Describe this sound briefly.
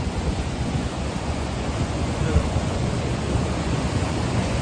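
Beas River in flood: a fast, muddy torrent rushing past close by, a loud, steady rush of water heaviest in the low end.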